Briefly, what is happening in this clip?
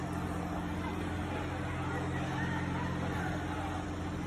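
Crowd shouting over a steady low hum.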